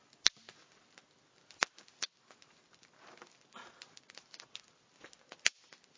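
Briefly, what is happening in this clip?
Wood campfire crackling, with scattered sharp pops and snaps at an uneven pace.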